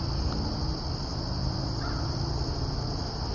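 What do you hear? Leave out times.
A steady high-pitched insect drone over a continuous low rumble.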